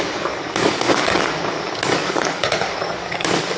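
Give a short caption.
Fireworks display.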